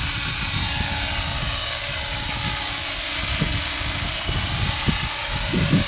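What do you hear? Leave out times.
Thunder Tiger Innovator MD-530 radio-controlled model helicopter flying low: a high-pitched whine from its motor and rotors that slowly rises and falls in pitch as the rotor speed changes. Irregular low buffeting of wind on the microphone runs underneath.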